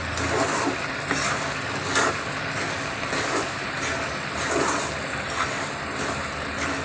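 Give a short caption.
Wooden spatula scraping and turning wheat flour and sugar roasting in a steel kadai: irregular soft scrapes and taps over a faint steady hiss.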